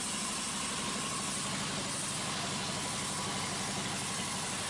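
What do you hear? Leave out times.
Sawmill bandsaw running steadily with a constant mechanical drone as its blade cuts through a slab of teak.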